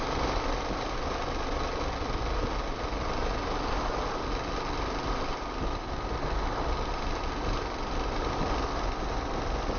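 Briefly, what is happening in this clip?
Motorcycle cruising at highway speed: a steady rush of wind noise on the GoPro mixed with the drone of the engine.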